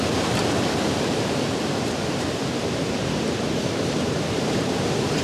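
Steady, even rushing noise, the outdoor background of moving water and wind at an open shore.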